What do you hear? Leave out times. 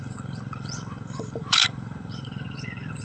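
Outdoor bird chorus: continuous fast, high chirping.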